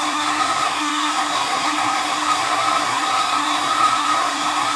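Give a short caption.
Algolaser DIY kit diode laser engraver running a slow cut through 2.5 mm plywood: a steady whir from its fans and motors, with a steady low hum and a higher whine in it.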